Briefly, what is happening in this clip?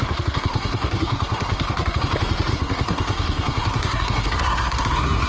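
Kawasaki KLX300's single-cylinder four-stroke engine running as the bike is ridden.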